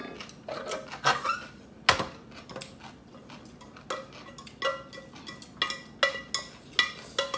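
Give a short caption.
Eating utensils clinking and knocking against a dish while noodles are eaten: a string of irregular clicks and taps, some with a short ringing tone.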